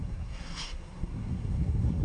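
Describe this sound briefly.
Wind buffeting an action camera's microphone: a low, uneven rumble.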